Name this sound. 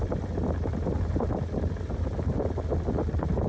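wind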